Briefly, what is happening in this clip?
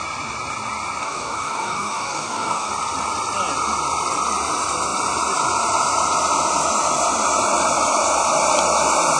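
Steady hiss from a garden-scale live-steam locomotive and its work train, growing steadily louder as it approaches and passes close by.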